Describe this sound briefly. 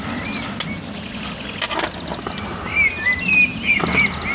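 An insect chirping in a steady, fast pulse throughout, with short curling bird chirps over it. A few sharp clicks of small tackle being handled stand out.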